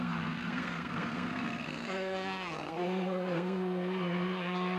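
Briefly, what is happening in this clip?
Ford Escort RS Cosworth Group A rally car's turbocharged two-litre four-cylinder engine pulling hard under full throttle. Its pitch climbs and drops back at each upshift, several times over.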